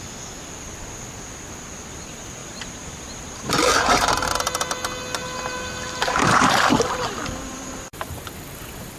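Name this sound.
insects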